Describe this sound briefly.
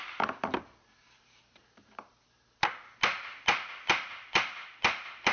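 Claw hammer striking the edge of a glued-up wooden shaker door frame, knocking the rails and stiles flush.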